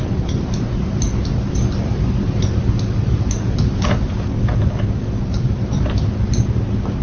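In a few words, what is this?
mouse clicks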